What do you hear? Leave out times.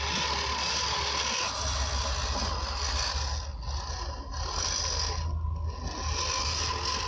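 1/10-scale RC rock crawler's electric motor and gearbox whining as it drives over rough ground, the pitch rising and falling with the throttle, with a scrape of tyres over dirt and twigs.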